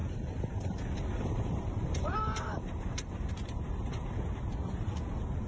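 Car interior noise while driving: steady low engine and road rumble heard from inside the cabin, with a brief voice-like call about two seconds in.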